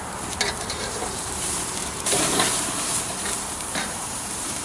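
Steaks sizzling on a grill grate over flaring charcoal. There are a few short clicks and a louder rasp about two seconds in as metal tongs turn the meat.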